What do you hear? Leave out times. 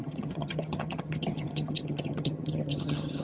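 Close-up eating sounds: chewing and biting food with crisp crunches and many short clicks and crackles.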